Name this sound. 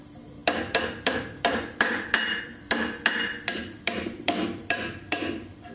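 hammer on anvil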